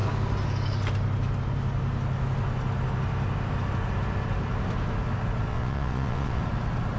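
Semi truck's diesel engine and road noise heard from inside the cab, running steadily under way in eighth low of a 13-speed manual, with a short click about a second in.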